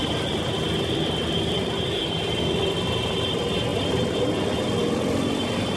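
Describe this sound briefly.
Ural 750 motorcycle's boxer-twin engine running on the move among a large group of motorcycles, with vehicle horns sounding.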